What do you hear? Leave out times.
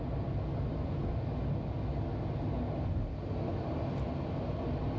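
Steady road and engine noise of a moving van heard from inside its cabin.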